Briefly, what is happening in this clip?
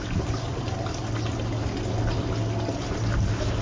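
Garden pond water trickling and pouring steadily, the running water of the pond's bog filter, with a low steady hum underneath.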